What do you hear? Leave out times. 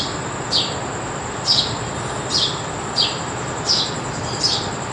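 A sparrow chirping over and over.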